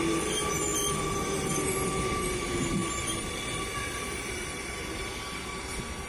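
A train moving through a station, its wheels squealing in several steady high tones over a low rumble. A lower tone drops away about three seconds in, and the sound slowly fades.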